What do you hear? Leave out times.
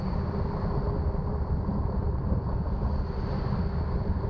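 Steady wind and road rumble on a bicycle-mounted camera's microphone while riding, with a thin constant high whine.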